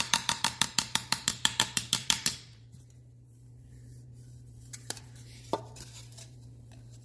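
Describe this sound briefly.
Small hammer tapping dents out of an aluminum seat molding held over an anvil.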